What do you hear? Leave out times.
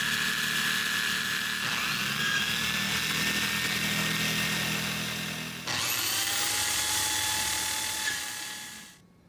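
A small electric motor, like a power tool's, running in long whining runs.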